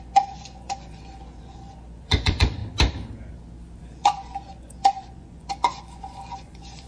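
Metal spoon clinking against a glass measuring cup while scraping out sour cream: scattered sharp clinks, each with a short ring, and a quick run of louder knocks about two seconds in.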